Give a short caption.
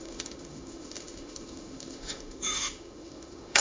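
Wire whisk beating eggs in a stainless steel bowl.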